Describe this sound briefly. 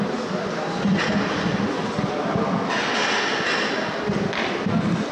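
Indistinct voices of players and onlookers talking in a large indoor hall, over a steady background hum of the room.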